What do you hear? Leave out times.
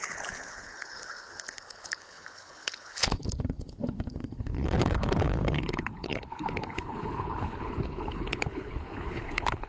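Sea water around a waterproof camera as it goes under and back above the surface while snorkeling.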